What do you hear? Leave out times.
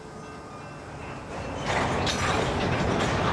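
Empty covered grain hopper cars rolling slowly past, wheels clacking and car bodies rattling.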